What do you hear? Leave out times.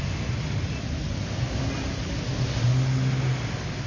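Traffic noise from a jam of idling minibuses and cars: a steady low engine rumble.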